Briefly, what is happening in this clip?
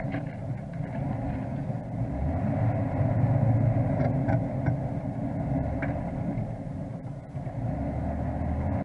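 Off-road vehicle's engine running at low speed while driving over a bumpy sand track, its note rising and falling with the throttle, with occasional knocks and rattles from the body.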